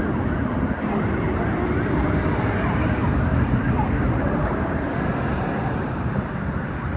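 Emergency vehicle siren in a rapid up-and-down yelp, several sweeps a second, over a steady low rumble. Near the end one long falling sweep.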